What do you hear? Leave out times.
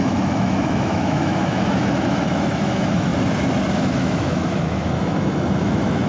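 Claas tractor's diesel engine running steadily under heavy load while pulling a reversible plough through the soil.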